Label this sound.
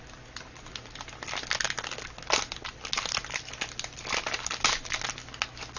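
plastic wrapper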